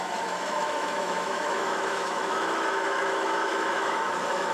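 Delta variable speed drill press running steadily while its speed-change crank is turned, shifting the variable-speed drive to a new spindle speed. A hum with several held tones, some of which shift about halfway through.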